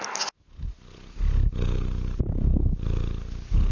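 A house cat purring close to the microphone. The purr starts about a second in and comes in low, rhythmic stretches with short breaks for breath.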